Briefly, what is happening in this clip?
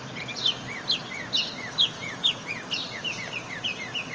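Northern mockingbird singing: runs of rapid, high notes, each phrase repeated several times before it switches to another.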